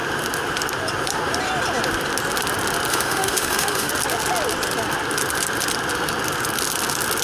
hatch chiles being roasted at farmers' market